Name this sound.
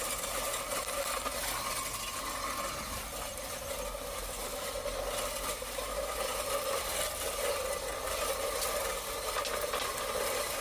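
reel mower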